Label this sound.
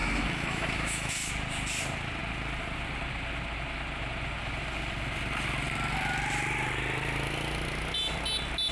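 truck engine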